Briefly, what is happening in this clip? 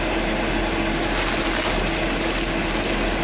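A steady background hum with a low tone runs throughout.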